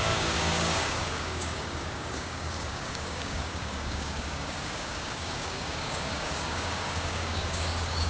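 Water flowing steadily in a shallow concrete channel over a low rumble, with a low droning tone that stops about a second in. Near the end comes a quick run of faint high peeps from a brood of ducklings.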